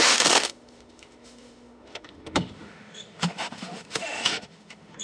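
Handling noise from reaching into a refrigerator: a loud rustle lasting about a second as something is grabbed, followed by scattered clicks and short crinkling squeaks.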